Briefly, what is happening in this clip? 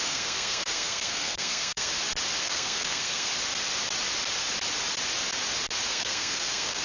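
Loud, steady static hiss like white noise, strongest in the treble, with a few faint clicks scattered through it.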